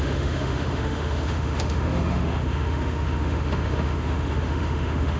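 Off-road vehicle's engine running steadily, a low drone, with one sharp knock right at the start.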